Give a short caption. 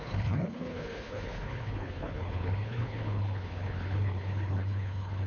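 Lamborghini Aventador's V12 engine, heard at the exhaust.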